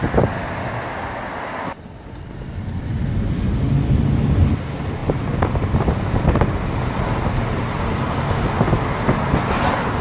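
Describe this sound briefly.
Steady road noise of a moving vehicle, a low rumble with wind on the microphone and small scattered knocks.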